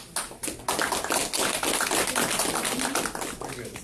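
A small audience clapping: a few scattered claps at first, then a burst of applause from about a second in that thins out near the end.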